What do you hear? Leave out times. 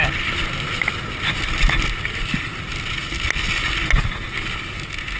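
A mountain biker's long shouted whoop.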